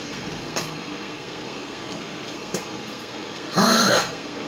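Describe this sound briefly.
A woman spitting at a small hand mirror held close to her mouth: a few faint clicks.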